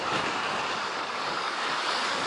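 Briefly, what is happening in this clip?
Sea surf breaking and washing over rocks, a steady hiss that swells and eases with the waves.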